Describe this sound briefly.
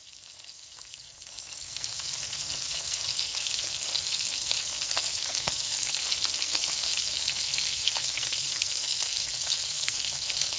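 Whole small river fish frying in hot oil in a metal wok.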